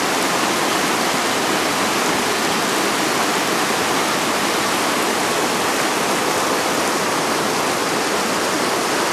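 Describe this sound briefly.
A river in flood: fast floodwater rushing past, a steady, loud, unbroken rush of water.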